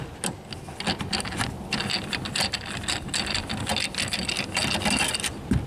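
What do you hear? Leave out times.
Screwdriver backing out small screws from a laser printer's main board and sheet-metal frame. Fast clicking and scraping comes in four spells with short pauses between them, with a few handling knocks.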